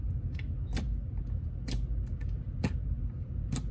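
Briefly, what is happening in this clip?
Clear slime with small beads being squished, folded and stretched by hand, giving many irregular sharp pops and clicks as trapped air bursts. A steady low hum runs underneath.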